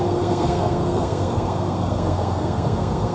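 Street traffic noise: a steady background with the low hum of a vehicle engine running nearby.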